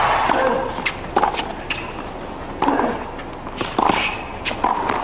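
Tennis ball being served and rallied on a hard court: sharp pops of racket and ball about every half-second to a second. Under them a crowd murmur dies down in the first second.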